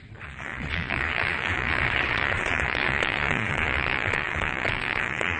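Audience applauding, swelling in about half a second in and cut off suddenly near the end.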